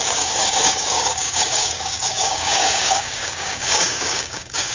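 Thin white wrapping paper rustling and crinkling as a wine glass is unwrapped by hand, with louder crinkles near the end.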